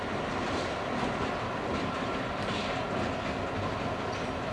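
Two Vermont Railway diesel locomotives passing at low speed, their engines running steadily, with a few clicks of the wheels over rail joints and switchwork.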